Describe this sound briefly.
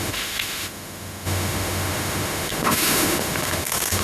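A Dayan + MF8 standard pentahedron, a plastic twisty puzzle, being scrambled by hand.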